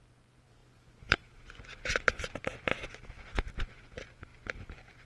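Handling noise: a quick, irregular string of sharp clicks and knocks that starts about a second in and runs on until the sound cuts off, over a faint steady hum.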